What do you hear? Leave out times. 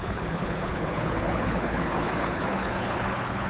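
Scania articulated lorry with a bulk tipper trailer driving round a roundabout and past at close range.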